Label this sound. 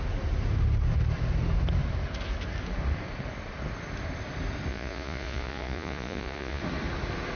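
car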